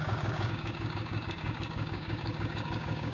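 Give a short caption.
Honda VTX1800 V-twin motorcycle engine idling steadily with an even pulsing beat.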